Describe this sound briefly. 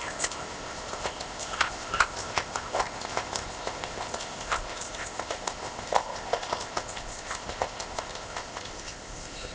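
Crunching of crumbly dry slate, bitten and crushed between fingers over a plastic tray: many irregular sharp crackles, with a faint steady hum underneath.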